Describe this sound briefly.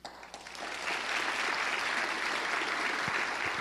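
Congregation applauding.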